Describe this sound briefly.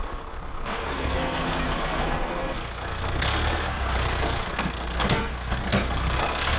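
A vehicle engine running under a loud rush of wind noise.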